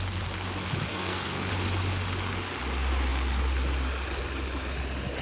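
A swollen, muddy river in flood after heavy rain, rushing and churning in a steady rush of water.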